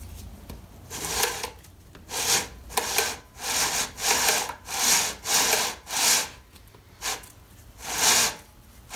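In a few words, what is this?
rubbing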